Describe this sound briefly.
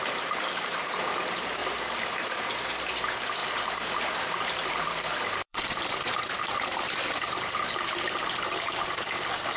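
Water trickling steadily, with many small drips and splashes.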